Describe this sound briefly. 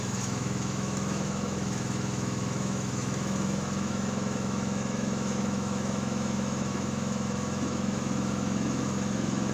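Small single-cylinder petrol engine running steadily, driving a coconut husk-peeling machine.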